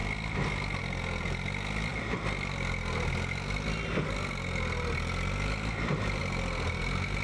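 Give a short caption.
Diesel engines of a tractor and a JCB backhoe loader running steadily together, rising and falling a little in pitch, as the backhoe's front bucket pushes the tractor's loaded trolley to free it from the mud.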